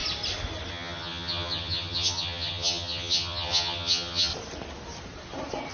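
Weaverbird chattering: a run of quick, dry chirps that grows to its loudest about two and a half to four and a half seconds in, then fades away.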